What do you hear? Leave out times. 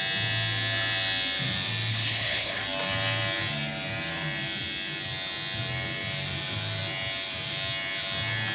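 Corded electric dog clippers running steadily with a buzzing whine while shaving a smooth fox terrier's short coat, with a lower hum that comes and goes as the blade works through the hair.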